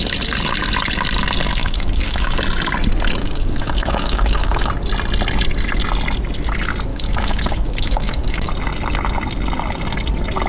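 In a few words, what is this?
water tap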